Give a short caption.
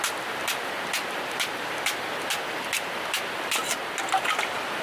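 Kindling being split from a small softwood board on a wooden stump with a knife.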